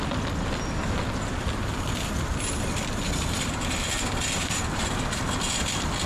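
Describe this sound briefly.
Busy city street ambience.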